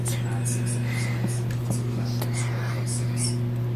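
Marker tip rubbing on a cotton t-shirt in short, repeated scratchy strokes as a drawing is shaded in, over a steady low hum. A brief knock comes at the start.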